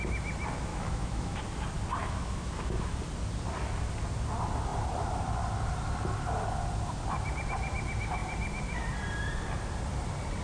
River sounds off the paved bike trail, Ouabache State Park, Bluffton, IN
13 April 2019, 18:30